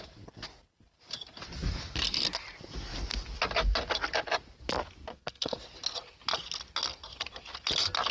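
A ring of keys jangling and clicking as they are handled and put into a Ford F-250's ignition. Near the end a dashboard warning chime beeps twice, and a low steady rumble then starts as the truck's engine comes on.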